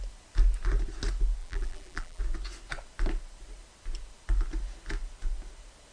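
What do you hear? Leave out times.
Picture cards being slid, lifted and tapped by hand on a tabletop: irregular light clicks and card-on-card flicks with soft dull thumps of the hand on the table.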